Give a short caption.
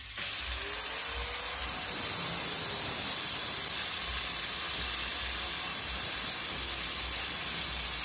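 Angle grinder cutting a groove into a brick wall to chase in a water pipe.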